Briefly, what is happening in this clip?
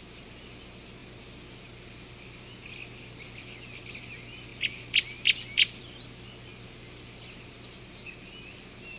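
A steady, high insect chorus.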